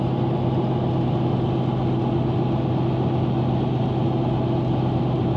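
Car engine and road noise heard from inside the cabin while cruising at a steady speed: a steady, unchanging drone with a low hum.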